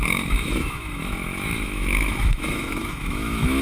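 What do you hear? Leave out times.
KTM 200 two-stroke dirt bike engine being ridden hard on a rough trail, close to a handlebar-mounted camera. Its pitch rises and falls again and again as the throttle is worked, with knocks and rattles from the bumps.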